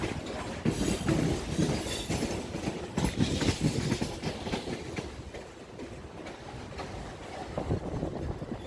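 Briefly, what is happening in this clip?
Mumbai suburban local train (an electric multiple unit) running along the track, heard from an open carriage doorway.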